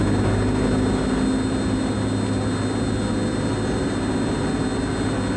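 Diesel engine of a container straddle carrier running with a steady drone and low hum, the hum easing slightly after about a second and a half.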